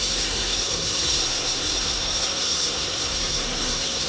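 Pressure washer spraying a screen-printing screen and its frame to rinse off ink degrader. The pump's whine rises in pitch at the start, then holds steady over the hiss of the water jet.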